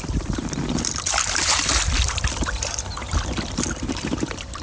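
A hooked bass splashing and thrashing at the water's surface beside the boat, loudest about one and a half seconds in.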